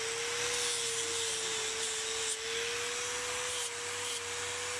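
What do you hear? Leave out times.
Electric angle grinder with an abrasive disc running and grinding water buffalo horn: a steady high motor whine over a rasping hiss.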